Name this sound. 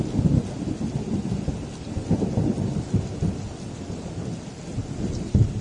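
thunder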